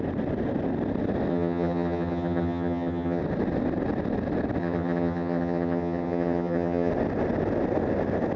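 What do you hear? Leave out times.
Yamaha TW 125's single-cylinder four-stroke engine running steadily at road speed through an aftermarket Akrapovič exhaust, with wind noise on the microphone.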